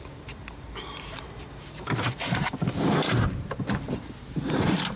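Rustling and scraping of someone shifting about in a car seat and handling the camera, with a few soft knocks; the loudest scrape is about three seconds in.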